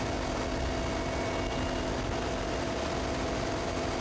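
Mil Mi military transport helicopter in flight, heard from inside the cabin at an open side door: a steady drone of rotor and turbine noise with a few constant whining tones.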